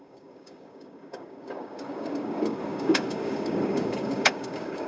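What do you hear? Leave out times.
Car cabin noise, engine and tyres on the road, from an automatic car pulling away from the kerb. It rises steadily out of near silence as the car gathers speed, with a few light clicks.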